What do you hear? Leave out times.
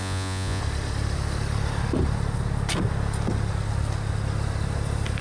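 2018 Kia Sorento SX Turbo's turbocharged four-cylinder engine idling, a steady low hum.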